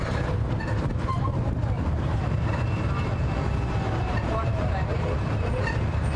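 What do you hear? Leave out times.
Steady low rumble of wind and road noise from travelling along a street, with a few faint wavering tones above it.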